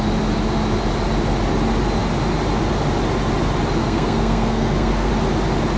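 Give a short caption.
International truck's diesel engine running steadily, its air compressor loaded and building air-brake pressure toward governor cut-out; a loud, unchanging hum with a steady low tone.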